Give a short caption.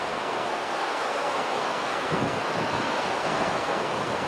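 Heavy surf: rough sea waves breaking in rows and washing up a beach as a continuous rushing noise.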